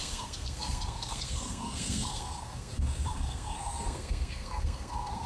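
A bird repeating a call of short, low notes, a longer note about every second and a half with a shorter one between, over low rumbling thumps.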